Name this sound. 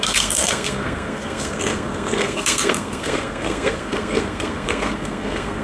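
potato chips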